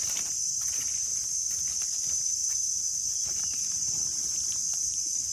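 A steady, high-pitched insect chorus, with faint small clicks and rustles of dry leaf litter and a knife being handled.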